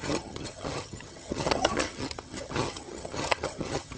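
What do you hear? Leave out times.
Shaved ice being bitten and chewed close to a microphone: a rapid, continuous run of crisp crunches.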